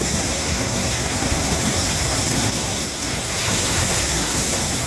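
River ice going out in the spring breakup: floes of ice and water moving past the bank in a loud, steady rushing noise.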